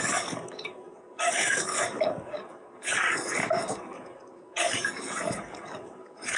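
Shredded cucumber, carrot and onion being mixed into curd by hand in a stainless steel bowl: wet squelching and rustling in five strokes about a second and a half apart.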